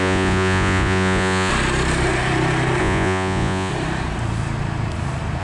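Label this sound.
road traffic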